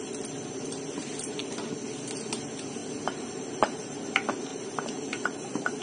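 Ghee melting in a hot kadhai, giving scattered faint ticks and crackles over a steady low hum.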